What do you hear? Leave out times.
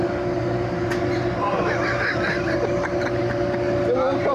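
Steady mechanical hum of shop machinery holding two even tones.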